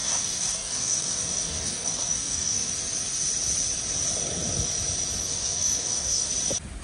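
Insects chirring steadily in a high, even tone, which cuts off suddenly near the end, followed by a single sharp click.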